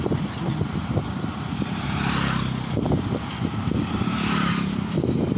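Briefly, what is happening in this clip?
Small motorcycles passing close by on a paved road, their engines running as they go past. Under them is a steady rumble of wind and road noise from the moving ride.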